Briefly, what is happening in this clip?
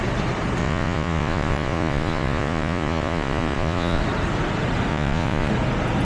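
Steady city traffic noise.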